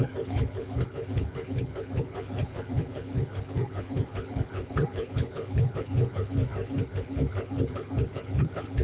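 Washing machine running: a steady motor hum under an uneven low rumble that pulses a few times a second as the drum turns the load.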